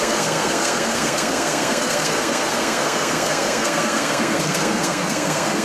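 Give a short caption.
Water-powered millstones turning and grinding grain into flour: a steady rumbling run with faint scattered ticks.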